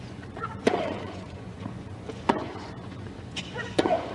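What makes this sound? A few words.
tennis rally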